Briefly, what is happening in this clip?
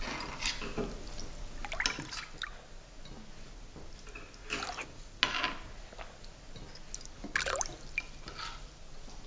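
Spoons and cutlery clinking and tapping against china plates and soup bowls.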